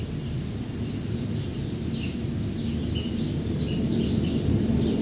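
Gusty storm wind rumbling on the microphone, swelling louder near the end, with small birds giving many short, falling chirps.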